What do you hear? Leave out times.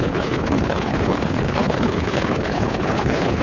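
Steady rumble of a moving vehicle with wind rushing past.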